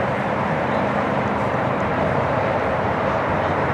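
Steady outdoor background noise: an even hiss and rumble with a faint low hum underneath and no single sound standing out.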